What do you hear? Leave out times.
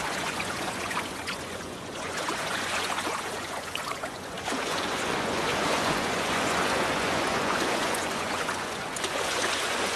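Ocean surf.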